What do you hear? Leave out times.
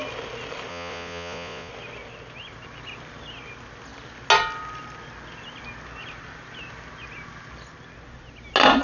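A single metallic clink.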